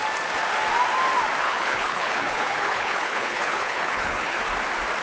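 An auditorium audience applauding steadily, welcoming a speaker to the podium.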